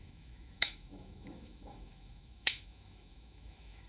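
Two sharp plastic clicks, about two seconds apart, as snap-fit clips on a smartphone's plastic inner frame come free while it is pried apart by hand, with faint handling rustle between.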